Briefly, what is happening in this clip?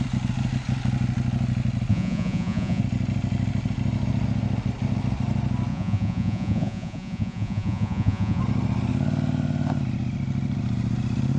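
Motorcycle engines running as bikes ride past one after another.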